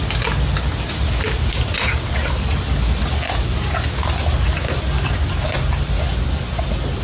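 A Doberman crunching and chewing chicken wings: a string of irregular sharp bone cracks, the loudest a little under two seconds in.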